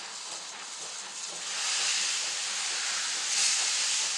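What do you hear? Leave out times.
Two steam locomotives double-heading a train as they pull away.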